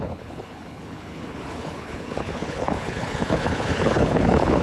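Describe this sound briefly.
Wind rushing over the microphone of a moving vehicle, mixed with road noise.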